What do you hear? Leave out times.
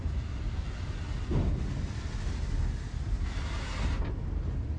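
Freight train rolling on the rails: a steady heavy rumble of wagon wheels and couplings.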